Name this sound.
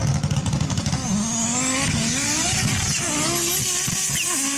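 race car engine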